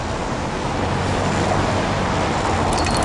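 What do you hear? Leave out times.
City street traffic noise.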